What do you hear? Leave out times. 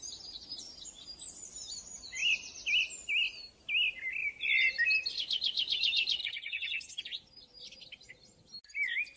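Birdsong: several songbirds chirping.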